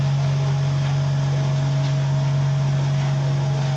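Paver-block vibrator table running with a loud, steady hum, its perforated steel top shaking concrete-filled plastic moulds to settle and compact the wet concrete.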